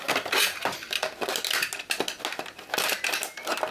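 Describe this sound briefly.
Clear plastic blister packaging crinkling and crackling as it is handled and pried apart by hand to free a plastic airliner model.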